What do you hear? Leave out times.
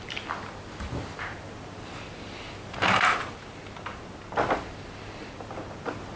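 Model train locomotive and coach being handled by hand on the layout track: a few scattered plastic knocks and clicks.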